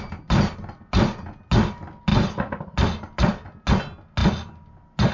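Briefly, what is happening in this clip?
A mallet hammering a steel bracket clamped in a bench vise, bending it over toward 90 degrees.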